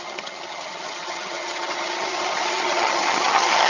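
Streamline RC Thrasher jet boat running at speed with water spray, getting louder as it comes close near the end.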